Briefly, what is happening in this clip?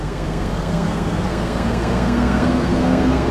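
A motor vehicle's engine running nearby.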